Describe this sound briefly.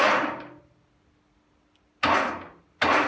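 A series of about twenty short knocks, each with a brief ringing tail, in uneven groups, from a Schaublin 53 milling machine's table and feed gearbox being worked up and down by hand. A faint steady hum runs underneath.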